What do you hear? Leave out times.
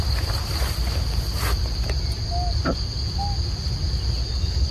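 Steady high-pitched drone of insects, with a low rumble underneath.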